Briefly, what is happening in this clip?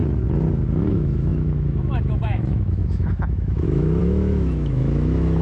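Polaris RZR side-by-side engines revving up and down over and over as they crawl over rocky ledges.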